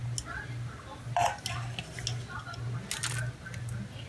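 Chopped almond pieces dropped and pressed onto chocolate-topped cookies on a parchment-lined baking sheet, giving a few scattered light clicks and taps, the sharpest about one and a half seconds in, over a low steady hum.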